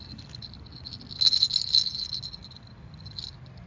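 Plastic baby rattle being shaken, a high jingling that is loudest about a second and a half to two seconds in, with one last short shake near the end.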